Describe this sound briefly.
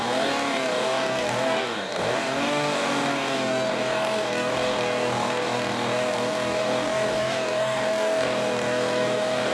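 Gas chainsaw at full throttle cutting into a cabin wall log.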